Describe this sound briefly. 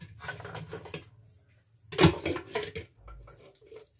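Kitchen clatter: dishes and utensils clinking and knocking.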